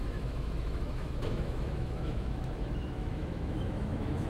paris, subway station, nation
dense traffic in the afternoon, a train arrives
cityscapes international: socail ambiences and topographic field recordings
Paris, France